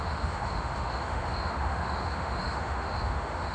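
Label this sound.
cricket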